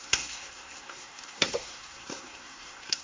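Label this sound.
pouring water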